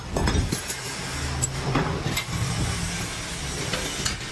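A steady low machine hum, with a few sharp metal clinks from a steel wire spring collar, pliers and mandrel rod being handled at a bench vise.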